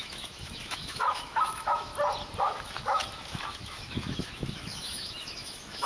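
A dog yipping: a quick run of about six short, high yips a little over half a second in, and another yip near the end.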